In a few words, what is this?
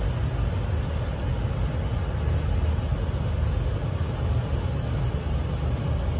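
electric locomotive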